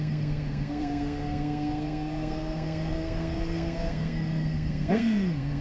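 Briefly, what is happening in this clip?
Triumph Street Triple 675R's 675 cc inline-three engine running at steady mid revs under way.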